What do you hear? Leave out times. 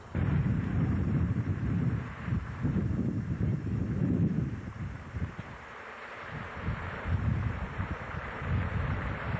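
Wind buffeting a camcorder's built-in microphone.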